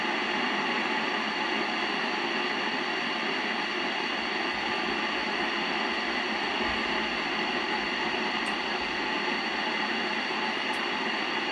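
Steady hiss of static from a Yaesu FT-847 transceiver's speaker while it receives on the ISS 70 cm downlink and no station is coming through.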